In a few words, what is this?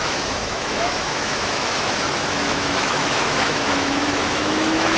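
boat engine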